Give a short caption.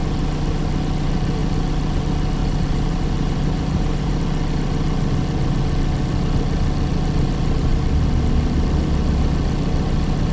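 2014 Mazda CX-5's 2.5-litre four-cylinder engine idling steadily, running much better after work on a cylinder 2 misfire.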